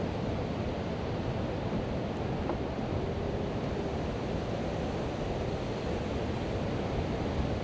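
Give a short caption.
Wind buffeting the microphone: a steady rushing noise.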